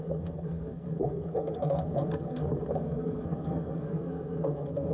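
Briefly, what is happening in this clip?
Electric tram running along its narrow-gauge track: a steady low hum from the motors under a constant rumble, with frequent short clicks and clatters from the wheels on the rails.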